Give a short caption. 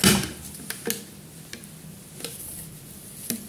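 Clicks and a knock from a front-loading washing machine's door and drum being handled.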